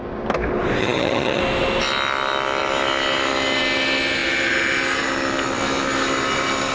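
SawStop table saw switched on with a click, its motor coming up to speed within a second to a steady whine, then its blade ripping a board lengthwise into a narrow strip, the cutting noise joining in about one and a half seconds in and running on until near the end.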